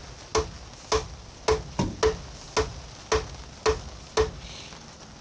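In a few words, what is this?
hammer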